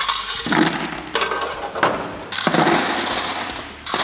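Quarters jingling and clattering from a commercial washer's coin box as it is handled and emptied into a plastic bucket, in several separate bursts.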